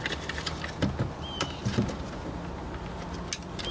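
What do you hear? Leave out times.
Light plastic clicks and rattles as the driver door switch panel and its wiring connector are handled and plugged in.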